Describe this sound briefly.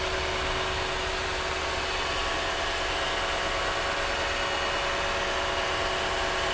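Lexus GX460's 4.6-litre V8 idling steadily, heard up close in the engine bay, running so fluid circulates through a newly installed transmission cooler for a leak check.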